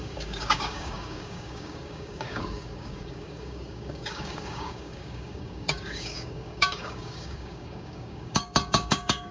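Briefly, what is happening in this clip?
A metal spoon stirring and scraping thick, wet pelau rice around a large metal pot, with light sizzling underneath.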